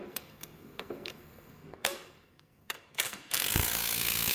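Hart 20V half-inch cordless impact wrench hammering a bolt tight for about a second and a half near the end, cutting off suddenly. Before it come a few light clicks and knocks of tools against steel.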